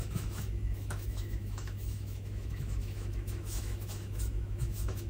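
Fingertips pressing and dimpling floured pizza dough on a countertop: faint, irregular rubbing and patting sounds over a steady low hum.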